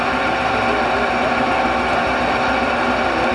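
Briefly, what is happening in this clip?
A stationary steam engine running with its belt-driven circular saw spinning idle, giving a steady, even hum with no cutting.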